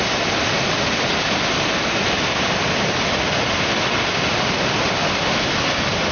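Large waterfall pouring down a cliff into the pool below: a loud, steady rush of water that does not let up.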